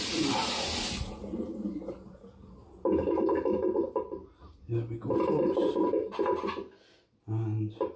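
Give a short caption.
Water splashing in a bathroom sink.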